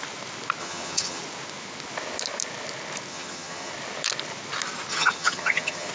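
Small blue pearls clicking against one another as they are picked out of an opened freshwater mussel and dropped into a palm holding more pearls: sharp separate clicks, a few in quick succession, then a run of fainter clicks near the end.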